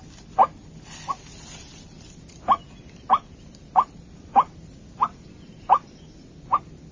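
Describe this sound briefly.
White-breasted waterhen calling.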